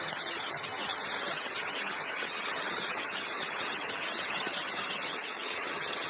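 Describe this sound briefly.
Plasma cutter arc hissing loudly and steadily as the torch cuts 4 mm stainless steel plate.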